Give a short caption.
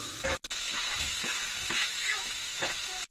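Sliced onions sizzling in hot melted butter in a frying pan, a steady hiss.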